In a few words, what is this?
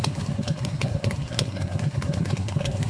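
engine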